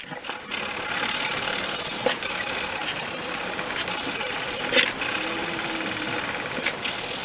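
Coloured pencil shading on paper: a steady scratchy rubbing as the lead is worked back and forth, with a few sharp ticks, the loudest about four and a half seconds in.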